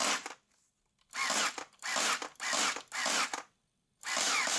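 Battery-powered P90-style gel ball blaster cycling on full auto in bursts: a motor-driven gearbox whirring with rapid clacking. There are four short bursts and then a longer one, each cut off by a brief silence, showing off its rate of fire.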